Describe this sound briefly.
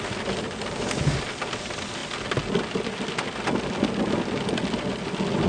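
Steady rain during a thunderstorm, with scattered close drops ticking.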